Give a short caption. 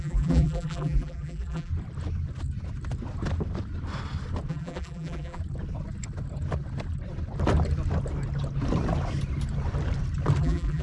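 A fishing boat's engine running with a steady low hum, with wind on the microphone and scattered knocks and clicks on the boat.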